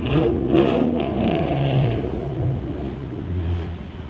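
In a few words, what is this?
car engine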